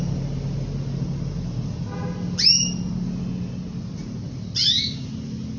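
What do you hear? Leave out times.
Female domestic canary calling.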